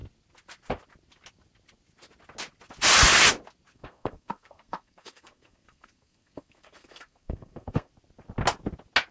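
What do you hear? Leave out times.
Scattered knocks, clicks and scrapes of hands-on work fitting kitchen wall cabinets.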